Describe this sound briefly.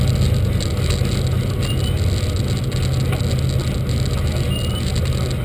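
Bicycle riding noise: steady wind on the microphone and tyre rumble on a paved path, with occasional sharp knocks and rattles as the bike and its rear dog box go over bumps.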